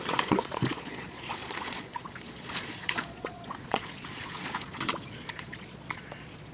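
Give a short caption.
Hands and booted feet working through thick, wet mud: squelching and sloshing with trickling muddy water, in irregular bursts of sharp wet smacks.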